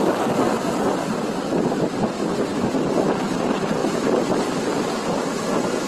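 Rough lake waves breaking and washing up a pebble beach, with strong wind buffeting the microphone; a steady, loud rushing throughout.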